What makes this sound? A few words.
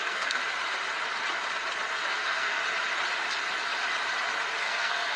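truck engine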